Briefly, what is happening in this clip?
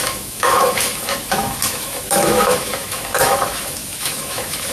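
Small dried anchovies frying in hot oil in a ridged grill pan, with a light sizzle, while a spatula stirs them and knocks and scrapes against the pan several times.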